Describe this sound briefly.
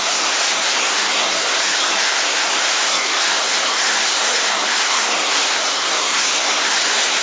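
Tall waterfall falling into a pool: a steady, even rush of water, mostly a bright hiss with little low rumble.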